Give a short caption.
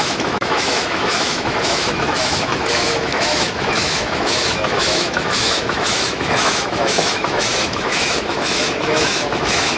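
Model vertical marine steam engine running on live steam.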